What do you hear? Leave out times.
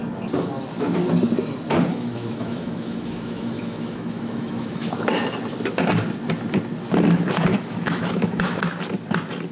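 Kitchen work at a sink: water running over a steady hum, with irregular clinks and knocks of dishes and utensils.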